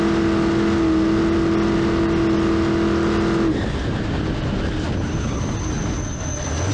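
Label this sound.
race car engine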